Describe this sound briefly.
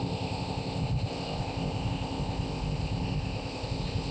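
Small motorboat's engine running steadily while under way, with wind blowing across the open deck.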